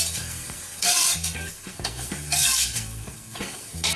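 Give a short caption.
A metal spatula scraping and tossing tempe, chilli and basil in a wok, with the food sizzling as it stir-fries.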